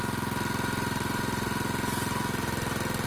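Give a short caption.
Small gas engine of a Split Fire 2265 hydraulic log splitter running steadily, its note shifting a few times. Several short sharp cracks and knocks of hickory being split and set down.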